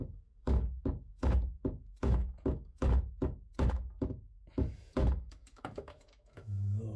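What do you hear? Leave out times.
Plastic hammer tapping a pin in to fix a model railway turnout in place.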